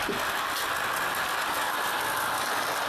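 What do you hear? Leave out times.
Model GO Transit train running on its track: the steady whir of the locomotive's small electric motor, with scattered light clicks from the wheels on the rails.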